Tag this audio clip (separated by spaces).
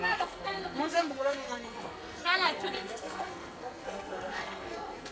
city rwanda voices market ambience people field-recording